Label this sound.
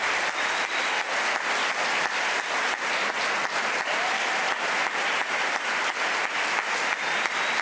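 audience applause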